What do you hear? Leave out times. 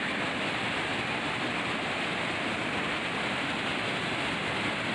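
Waterfall cascading over rock ledges into a pool: a steady, unbroken rush of falling water.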